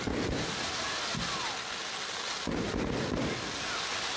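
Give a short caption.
Aerial fireworks shells bursting overhead.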